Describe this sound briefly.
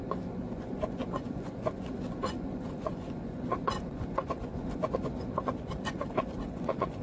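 Knife slicing fresh cremini mushrooms on a wooden cutting board: sharp, separate knocks of the blade hitting the board, at an uneven pace.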